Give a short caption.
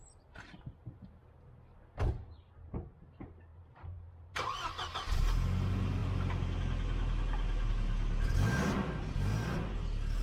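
A few clicks and knocks.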